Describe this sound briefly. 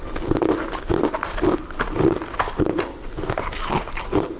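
Close-up biting and chewing of hard, powder-dusted frozen ice pieces: many sharp, crackling crunches over a quick, even chewing rhythm.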